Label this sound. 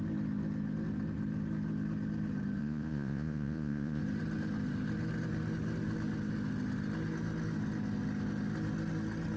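race car engine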